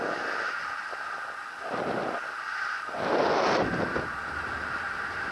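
Wind buffeting the microphone of a head-mounted camera in paraglider flight: a steady rushing hiss with gusts, the strongest about three and a half seconds in.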